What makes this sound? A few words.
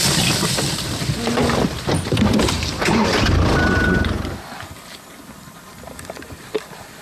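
warthog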